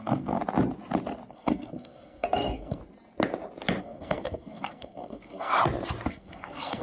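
A cardboard box being opened: a blade worked along its taped end and the flap pried up and bent open, giving a run of sharp clicks and scrapes with short bursts of rustling cardboard.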